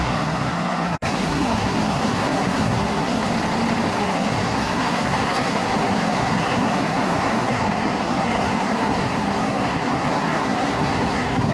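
Optare Versa single-deck bus engine running steadily, the sound changing abruptly at a cut about a second in, after which a bus's engine runs on steadily at low speed.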